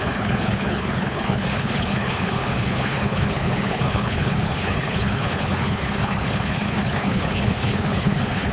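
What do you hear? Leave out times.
YGX2113 drum wood chipper running, a loud steady hum under dense, rough machine noise.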